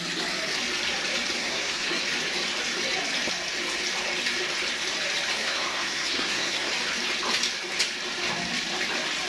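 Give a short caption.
Water running steadily from a tap into a plastic bucket, a continuous rushing splash.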